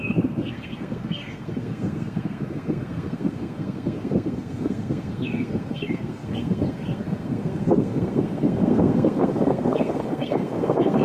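Wind buffeting the microphone with a loud, gusting rumble that grows stronger in the last few seconds. Over it, a bird sings short chirping phrases three times.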